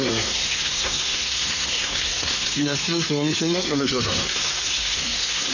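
Water splashing steadily down a small artificial rock-cascade waterfall, a continuous hiss.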